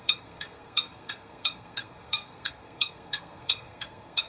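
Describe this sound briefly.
School bus turn-signal flasher ticking with the right-hand signal on.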